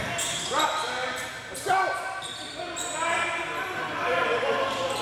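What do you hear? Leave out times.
Basketball game in a large gym: a ball being dribbled on the hardwood court and players' voices echoing in the hall.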